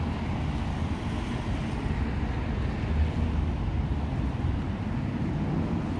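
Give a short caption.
Road traffic on a rain-wet street: a steady hiss.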